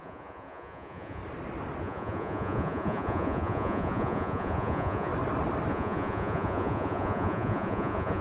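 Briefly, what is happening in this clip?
Wind rushing over the microphone of a camera on a bicycle moving at speed, mixed with the rolling noise of the ride.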